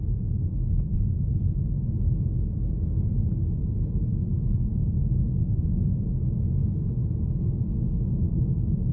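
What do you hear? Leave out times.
Cabin sound of a BMW E90 320i's 2.0 L N46 inline-four with the manual gearbox, driving along at a steady pace: an even low engine drone mixed with tyre and road rumble.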